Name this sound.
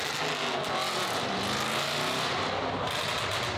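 car engine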